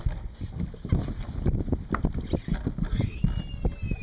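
Wind buffeting the microphone on a boat at sea, with uneven rumble and water noise. Near the end, a short high whistle-like tone rises and then falls.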